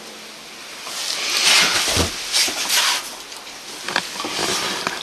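Cardboard boxes and an old book being handled: rustling of cardboard and paper, with a soft thump a little after one and a half seconds in and small clicks and taps near the end.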